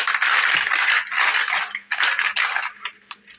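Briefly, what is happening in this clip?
Hollow plastic building blocks clattering and clicking against each other and the table as hands shuffle through a pile.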